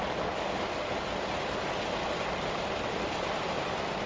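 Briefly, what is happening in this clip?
Heavy rain falling steadily, an even, unbroken downpour.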